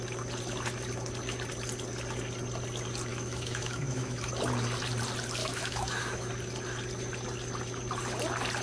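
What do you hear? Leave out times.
Bullfrog Spa hot tub with its jets running: water churning and splashing around a person in the tub, over the steady hum of the pump.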